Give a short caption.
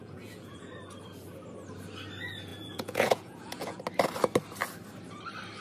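Handling of a diecast toy car's box and packaging.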